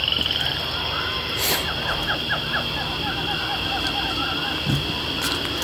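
Outdoor chorus of calling animals: a steady high drone under repeated chirping calls, with a run of quick notes, about six a second, starting about one and a half seconds in. A brief knock lands at the start of that run.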